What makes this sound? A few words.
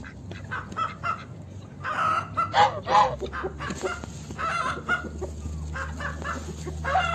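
chicken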